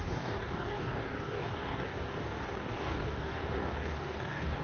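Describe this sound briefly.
Fire department tower ladder truck's diesel engine running as the truck drives slowly past and pulls up, a steady low engine hum over street traffic.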